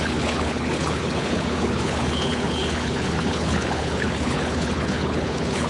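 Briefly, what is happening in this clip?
A tour boat's motor runs steadily with a low drone while water rushes and splashes along the hull as the boat moves across open water.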